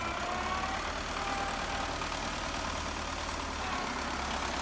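Belarus 510 tractor's four-cylinder diesel engine running steadily under load while towing a laser land leveler over ploughed soil.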